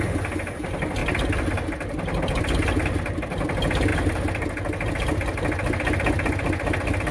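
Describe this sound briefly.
Ford 1520 tractor's three-cylinder diesel engine being started after its injector lines were bled.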